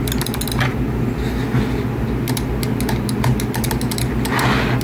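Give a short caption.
Logitech gaming mouse buttons clicking over and over in quick runs of sharp clicks.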